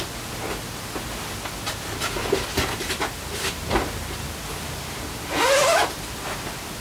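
Zebra mascot costume's fabric body suit being handled, with scattered faint rustles and light knocks, then a zipper run for about half a second about five and a half seconds in, the loudest sound.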